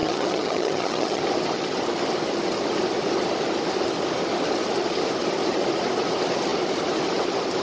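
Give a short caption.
Steady rain falling on tree foliage and grass, an even hiss with no breaks.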